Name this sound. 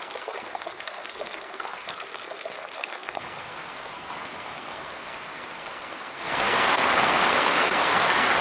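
creek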